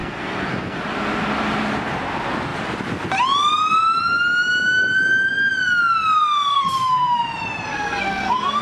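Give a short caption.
Scania P320 fire engine's diesel engine running as the emergency tender pulls out.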